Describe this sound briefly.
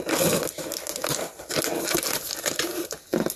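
Cardboard mailer box being torn and pried open by hand: irregular ripping, scraping and crinkling of cardboard and paper, in stop-start bursts.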